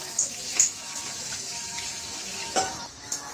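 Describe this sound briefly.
Food sizzling in hot oil in a large steel wok over a wood fire, with a metal ladle scraping and clinking against the pan as it is stirred.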